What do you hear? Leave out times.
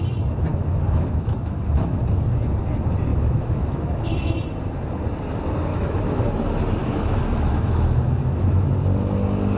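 Steady low engine rumble and road noise of a vehicle driving through street traffic.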